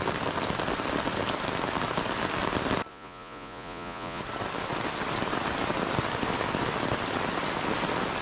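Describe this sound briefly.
Heavy rain falling steadily on tiled roofs and the ground.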